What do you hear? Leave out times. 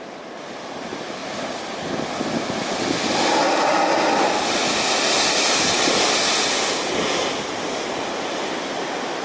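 Spouting Horn blowhole.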